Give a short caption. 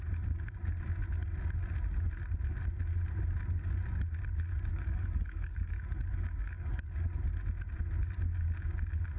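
Steady, loud low rumble of wind buffeting and road vibration picked up by a seat-post-mounted GoPro Hero 2 in its housing as the bicycle rolls over a paved path.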